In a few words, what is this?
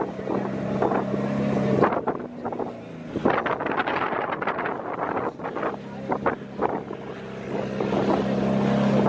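engine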